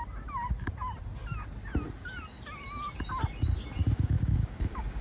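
Pomeranian puppies whimpering in a run of short, high, falling squeaks, several a second, which stop about three and a half seconds in. Low muffled thumps and rumble follow around four seconds in.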